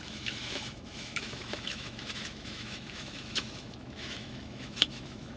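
Close-up chewing of a burrito, with scattered soft mouth clicks and smacks over a faint steady low hum, and one sharper click about five seconds in.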